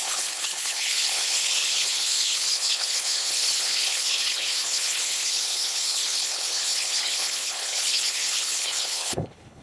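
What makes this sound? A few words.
electric motor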